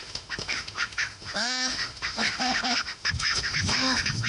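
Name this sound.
duck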